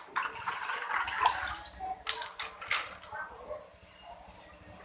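Plastic lid being handled and pressed onto a small plastic bucket used as a DIY fish-tank filter, giving a few sharp clicks and knocks over the first three seconds, with water sounds from the wet filter.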